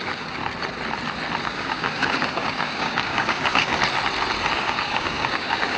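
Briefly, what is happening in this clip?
A LEGO train running on plastic track, heard from a camera riding on the train: a steady motor whir with a fast rattle and click of wheels and couplings.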